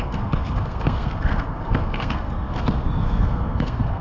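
A basketball bouncing on an outdoor hard court: five sharp smacks, unevenly spaced about a second apart.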